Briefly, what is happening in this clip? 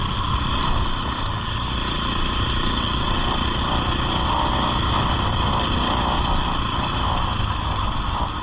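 KTM enduro motorcycle engine running under throttle along a rough dirt track, its pitch stepping up and down with throttle and gear changes.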